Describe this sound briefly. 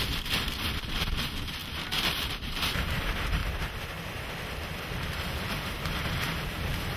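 Hurricane-force wind and heavy driving rain battering the microphone.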